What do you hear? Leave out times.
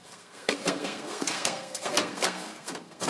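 A sheet-metal floor panel scraping and clattering as it is slid and shuffled into a sheet-metal brake, in short irregular strokes with a brief metallic ring now and then.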